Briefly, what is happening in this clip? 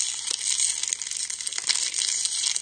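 Crinkly pink wrapper rustling and crackling in the hands as it is pulled open, a dense run of small crackles throughout.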